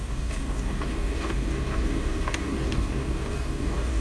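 A person chewing a bite of chicken strip with the mouth closed, with a few faint clicks now and then over a low steady room hum.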